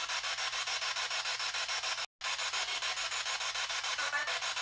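Ghost-hunting spirit box sweeping through radio stations: a steady hiss of static chopped into rapid pulses, cutting out briefly about halfway through. Faint snatches of radio sound come through near the end, which the investigators hear as a voice saying 'hello'.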